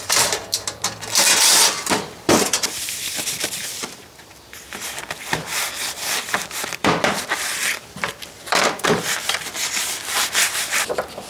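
Crinkling, rubbing and scraping of foil-faced heat-barrier insulation being handled, pressed flat and peeled onto a thin sheet-metal box, in a run of short, sharp rustles with louder ones about one and a half seconds in and around seven and nine seconds.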